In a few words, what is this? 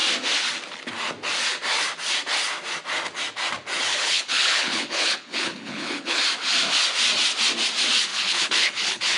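sanding block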